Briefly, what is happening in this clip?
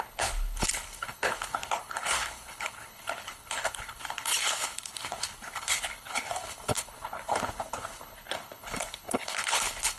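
Baseball trading-card packs being opened and the cards handled: irregular crinkling and rustling of pack wrappers with short snaps of card stock, a few louder ones now and then.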